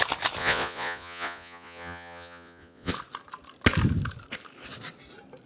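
Ice rattling in a metal cocktail shaker being shaken hard, a fast even rhythm that stops about a second in. Two sharp knocks follow a few seconds later as the shaker is handled.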